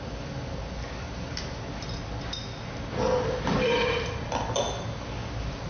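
Metal chopsticks clinking and scraping against a porcelain rice bowl during eating: several light, ringing clinks, with the loudest stretch about four seconds in.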